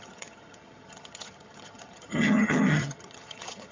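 A man clearing his throat, loud and twice in quick succession about two and a half seconds in. Before it, faint crinkling of the plastic bag of kit parts in his hands.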